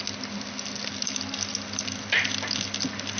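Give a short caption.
Fish patties frying in hot oil.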